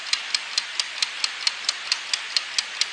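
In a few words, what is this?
kitchen timer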